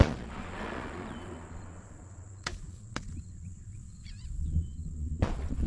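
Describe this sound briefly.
A bow shot at a target.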